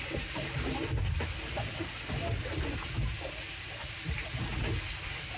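Irregular low rumbling thumps of wind buffeting the microphone, over a steady hiss of sea and wind around a small boat at sea.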